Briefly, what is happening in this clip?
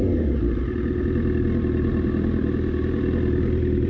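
Motorcycle engine running under way.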